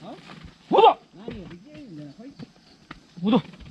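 A ploughman's short, loud shouted calls driving a yoke of oxen at the plough, one about a second in and another near the end, with quieter wordless calls between.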